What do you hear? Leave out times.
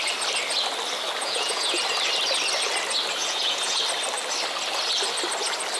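Small birds chirping and trilling, many calls overlapping, over a steady rush of flowing water.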